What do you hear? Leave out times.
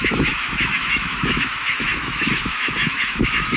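Birds calling, many short calls in quick succession.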